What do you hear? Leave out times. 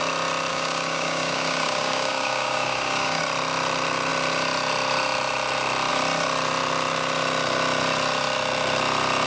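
Mamod SE2 toy steam engine running, its single oscillating cylinder giving a fast steady beat over hissing steam.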